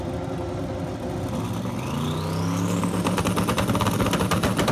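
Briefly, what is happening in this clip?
Turbocharged V8 of an LSX-swapped Mustang drag car running at the starting line.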